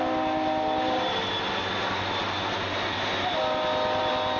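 Conrail diesel freight locomotives sounding their multi-note air horn chord, one blast ending about a second in and another starting near the end, over the steady rumble of the engines and the passing train.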